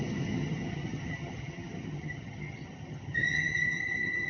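Electric multiple-unit passenger train running past the platform, its wheels rumbling on the rails and slowly fading. About three seconds in, a loud steady high-pitched squeal starts and holds, and near the end a short loud rush of noise cuts in.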